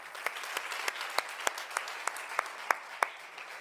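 Congregation applauding, with one person's claps standing out sharp and close about three times a second. The applause fades away toward the end.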